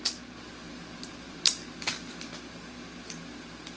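A few light, sharp clicks and taps from handling a folded paper instruction sheet, over a steady low room hum. The sharpest click is about one and a half seconds in.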